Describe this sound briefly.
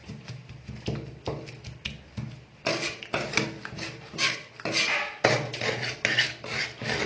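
Two metal spatulas scraping and chopping on the steel plate of a rolled-ice-cream pan, working mint leaves and dates into the cream base.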